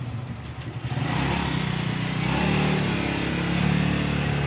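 A motorcycle engine running close by, growing much louder about half a second in and staying loud, its pitch rising and falling slightly.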